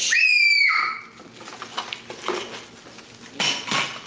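A young child's high-pitched squeal: one shrill shriek of under a second, dropping in pitch as it ends. Faint handling clicks follow, then a loud brief hissing rustle near the end.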